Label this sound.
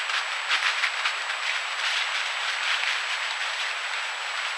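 footsteps in leaves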